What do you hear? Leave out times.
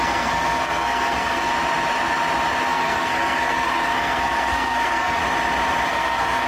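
Longer resin 3D printer running as its build platform lowers into the resin vat: a steady fan-like hiss with a constant high whine.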